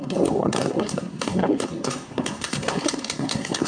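Paintball markers firing in quick, irregular strings of sharp pops, several shots a second.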